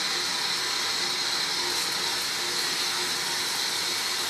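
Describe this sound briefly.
Water running steadily from a salon shampoo basin's faucet, rinsing shampoo out of hair and splashing into the basin.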